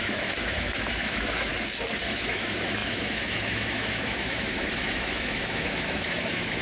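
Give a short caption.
Steady rushing hiss like running water.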